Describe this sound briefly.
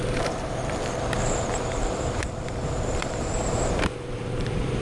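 Moto Guzzi V7's air-cooled transverse V-twin running steadily while the bike cruises, with road and wind noise.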